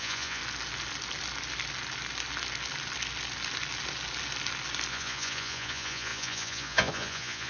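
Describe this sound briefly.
Chicken and potato pieces sizzling as they fry in a pan.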